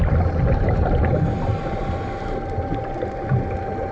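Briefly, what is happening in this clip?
Underwater sound through a camera housing: a scuba diver's regulator exhaust.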